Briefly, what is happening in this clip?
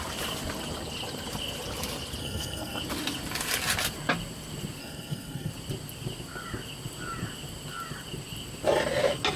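Mutton gravy simmering and sizzling in a pan over a wood fire while it is stirred with a wooden spatula.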